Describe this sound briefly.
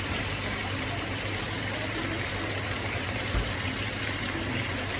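Prawns and fish pieces shallow-frying in oil in an aluminium pan: a steady sizzle.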